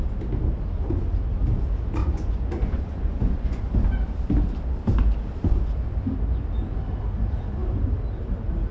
Kapellbrücke, Luzern, Schweiz - Kapellbrücke
Schritte, Holz, Stimmen
August 1998
Kapellbrücke, Luzern, Switzerland